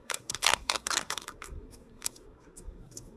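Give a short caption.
Coffee drip-bag packet being handled and torn open: the plastic outer packet crinkles and tears.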